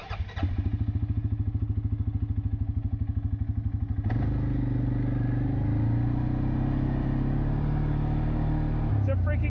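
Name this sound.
ATV engine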